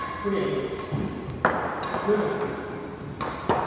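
Badminton racket strikes on a shuttlecock: one sharp hit a little over one and a half seconds in, then two quick hits close together near the end, each leaving a short ring.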